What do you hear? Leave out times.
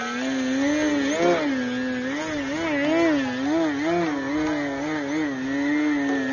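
Electric motor and propeller of a QQ Extra 300 foam RC aerobatic plane running on a 3S battery while it hangs nose-up in a hover.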